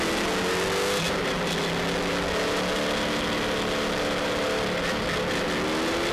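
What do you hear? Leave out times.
Formula Le Mans prototype's racing engine heard from the cockpit, loud and at full throttle, its pitch climbing through the revs and dropping at each gear change several times over, with heavy wind and road rush on the in-car microphone.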